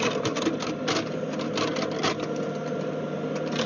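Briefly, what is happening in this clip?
Caterpillar mini excavator's diesel engine running as it digs a footer trench, with the bucket scraping and crunching through dirt and rock.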